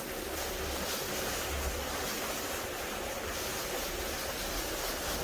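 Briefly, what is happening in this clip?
Fishing boat's engine running steadily underway, a constant drone with water rushing past the hull. Wind buffets the microphone now and then.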